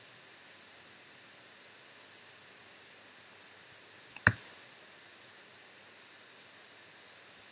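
Computer clicks: a quick run of three sharp clicks about four seconds in, the last the loudest, over faint steady room hiss.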